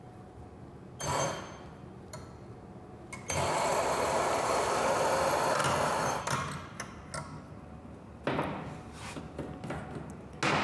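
Electric espresso grinder running for about three seconds as it grinds a dose into a portafilter. A shorter burst comes a second or so in, and two sharp knocks follow later.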